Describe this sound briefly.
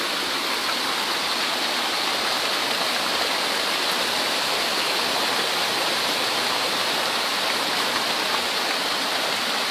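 Steady rush of water during heavy rain.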